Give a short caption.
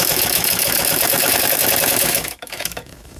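Sewing machine stitching fast through cotton fabric with a rapid, even clatter.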